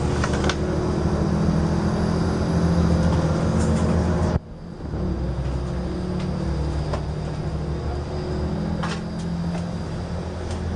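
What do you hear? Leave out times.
Alstom Coradia LINT train's running gear and drive humming low and steady, heard from inside the passenger cabin as it pulls out of a station.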